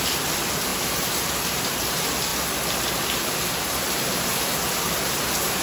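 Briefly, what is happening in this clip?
Steady rain falling on the carport roof overhead and the houses around it, an even hiss with single drops heard striking close by.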